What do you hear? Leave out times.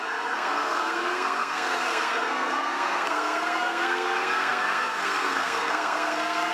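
Supercharged 5.0-litre V8 of a 2012 FPV GT Boss 335 with its stock exhaust, accelerating hard through the gears, picked up by a microphone on the car's flank.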